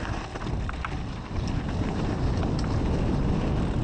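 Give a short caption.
Mountain bike ridden over rocky dirt singletrack: tyres crunching over gravel and stones, with the bike rattling and knocking sharply over rocks, under a steady rumble of wind buffeting the microphone.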